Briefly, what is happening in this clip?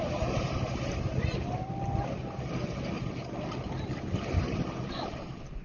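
Outdoor lake ambience.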